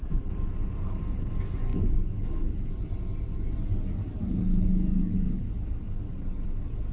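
Shuttle bus running at low speed, heard from inside the passenger cabin as a steady low engine and road rumble.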